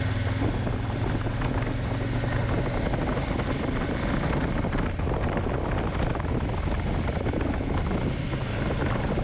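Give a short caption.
KTM 1190 Adventure V-twin engine running at road speed under steady wind rush on the camera microphone.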